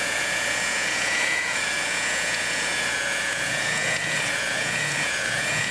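Electric hand mixer running at speed, its beaters churning cream cheese and butter in a bowl. The motor gives a steady high whine that wavers slightly in pitch.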